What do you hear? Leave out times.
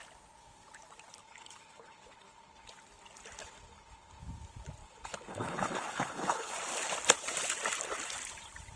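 Water splashing and sloshing.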